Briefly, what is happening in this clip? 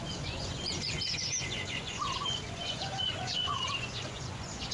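Outdoor birdsong from several birds.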